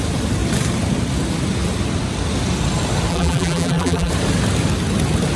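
Racing go-karts' small single-cylinder engines running steadily as a pack of karts drives past through the turn, in a large indoor arena hall.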